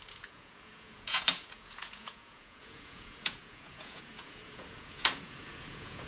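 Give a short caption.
Handling noises at a workbench: scattered clicks, clacks and rustles as a plastic bag of small connector parts and a hand crimping tool are picked up and set down.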